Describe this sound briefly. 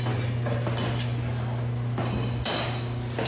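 Metal engine parts and tools clinking and knocking as they are handled and sorted from a plastic parts tub, in several sharp, irregularly spaced clanks over a steady low hum.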